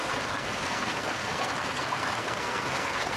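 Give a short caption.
Merced River running: a steady, even rush of flowing water.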